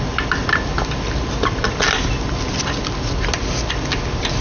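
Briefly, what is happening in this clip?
Light, irregular metal taps and clinks of a hammer and punch driving out the rear brake caliper's pad retaining pins.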